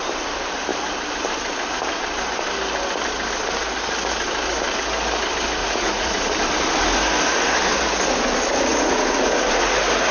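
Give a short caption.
Rain falling on a wet cobbled street, mixed with the engines of vehicles running and moving on the wet road, with scattered light clicks.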